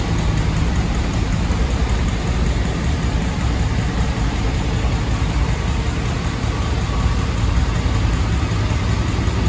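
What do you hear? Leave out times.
Heavy-truck diesel engine idling steadily, a low even rumble with no change in speed.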